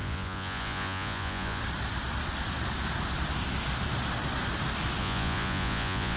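Floodwater rushing across a road while a car drives through it, its wheels churning and splashing the water. The wash and rumble grow gradually louder as the car comes close.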